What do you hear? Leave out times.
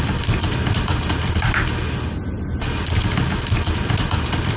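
Typing on a laptop keyboard: two runs of quick keystrokes.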